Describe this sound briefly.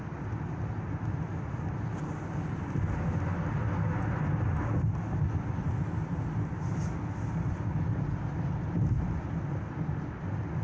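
Steady low road and engine noise inside a car's cabin while it cruises on a highway.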